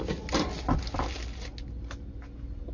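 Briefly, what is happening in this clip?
Diamond painting canvas and its clear plastic cover film rustling and crinkling as it is unrolled and pressed flat by hand, with a few sharp clicks and taps.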